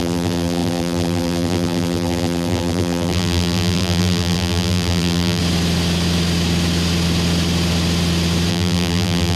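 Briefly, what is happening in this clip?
The Mooney 201's single-engine piston powerplant and propeller drone steadily in flight, heard from inside the cabin.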